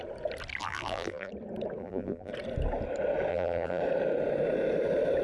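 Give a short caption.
Water sloshing and gurgling around an underwater camera held near the sea surface, over a steady drone, with about a dozen short splashy rushes as water breaks over it.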